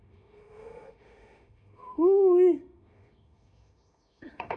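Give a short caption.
A long hit from a disposable vape pen.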